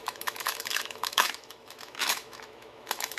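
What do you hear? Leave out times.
Plastic wrapper of a Topps Update baseball card pack crinkling as it is torn open and pulled off the cards.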